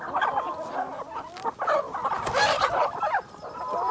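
A flock of chickens calling, with many short clucks and peeps overlapping one another.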